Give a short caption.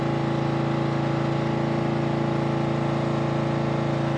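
Cub Cadet riding mower's engine running at a steady idle, its speed unchanging.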